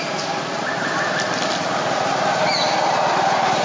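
Outdoor forest ambience: a few short bird chirps over a steady background hiss that grows louder in the second half.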